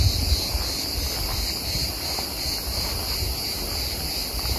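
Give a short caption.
Cicadas droning steadily in a high, finely pulsing chorus, with irregular soft low thuds of footsteps on the path.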